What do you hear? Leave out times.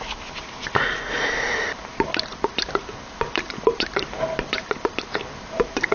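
Close-miked ASMR mouth sounds.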